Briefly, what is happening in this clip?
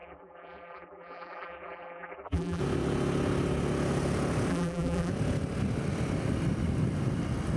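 Motorbike engine running steadily under way, with wind rushing past.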